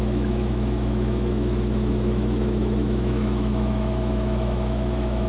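A steady low hum with a light hiss over it and no distinct events; a faint higher tone joins it for a couple of seconds past the middle.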